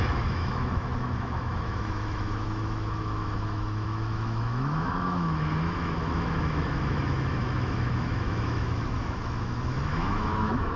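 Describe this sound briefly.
Stand-up jet ski's engine running at speed over the rush of water and spray. Its pitch rises and falls with the throttle.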